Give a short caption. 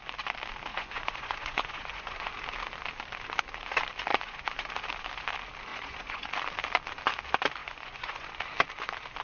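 Steady rain falling on a surface, a continuous patter with many sharp individual drop ticks.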